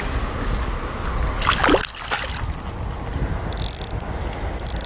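Water splashing and sloshing as a hooked sea bass thrashes at the surface near the angler, in short bursts about one and a half, three and a half and four and a half seconds in, over a steady low rumble.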